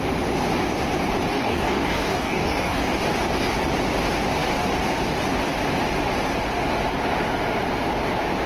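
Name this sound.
subway train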